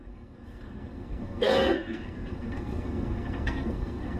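A woman coughing once, a single short harsh cough about one and a half seconds in, over a faint low hum.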